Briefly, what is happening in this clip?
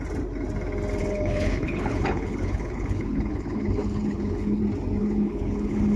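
Hydraulic excavator's diesel engine running steadily under load while the machine digs soil, with a low note that pulses on and off.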